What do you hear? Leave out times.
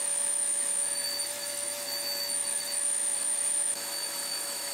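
Vacuum cleaner running steadily with a high whine as its hose nozzle works over a car's interior.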